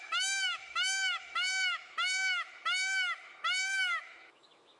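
Male Indian peafowl (peacock) calling: a run of short, loud, arching calls, about two a second, that stops about four seconds in.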